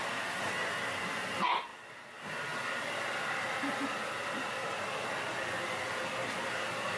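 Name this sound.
dog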